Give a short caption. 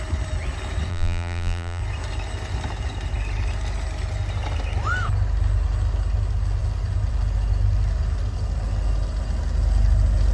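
Radio-controlled model bulldozer running as it pushes dirt with its blade.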